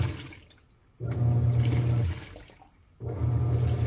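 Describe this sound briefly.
Panasonic 16 kg top-load washing machine agitating a full load in its duvet wash cycle.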